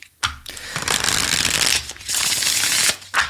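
A tarot deck being shuffled by hand: card-on-card rustling starting about half a second in, with a short break after about two seconds, then a shorter run of shuffling that stops about three seconds in.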